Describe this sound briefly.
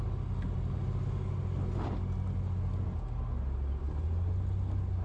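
The 2008 Jeep Wrangler Unlimited's 3.8-litre V6, breathing through Gibson headers and a full exhaust, runs with a low, steady rumble whose pitch rises and falls with the throttle as the Jeep drives slowly through snow. Three sharp knocks cut in.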